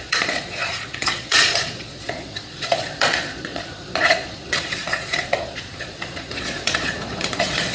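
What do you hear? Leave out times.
A spatula scraping and tapping against a stainless steel mixing bowl as mashed purple sweet potato is knocked off into the batter, with small scattered clicks.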